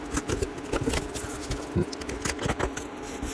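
Clear plastic wrap crinkling and a cardboard box being handled as the box is opened: scattered light crackles and taps, the loudest near the end.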